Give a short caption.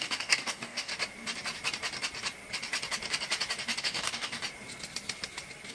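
A wooden pepper mill being twisted to grind peppercorns, giving rapid crackling clicks.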